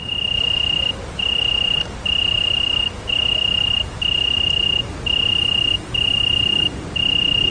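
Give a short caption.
Cricket singing.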